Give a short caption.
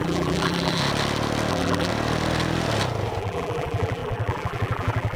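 Shineray 250 STXE quad's four-stroke engine running through a Kawasaki 636 exhaust silencer, heard close to the silencer outlet while riding. The engine revs up and down again and again.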